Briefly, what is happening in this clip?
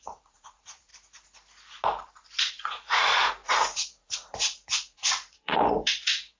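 Drawing on paper: a pen or pencil scratching in short, irregular strokes.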